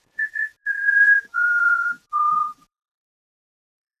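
A man whistling a short tune faintly: a few quick notes, then three longer held notes, each one lower than the last.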